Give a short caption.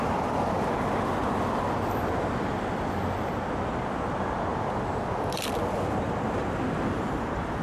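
City street traffic noise at an intersection.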